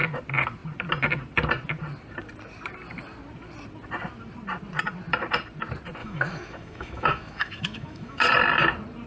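Light clicks and taps of a steel hydraulic-cylinder piston section and its rubber seals being handled and fitted on a steel workbench. A louder clatter of metal comes near the end.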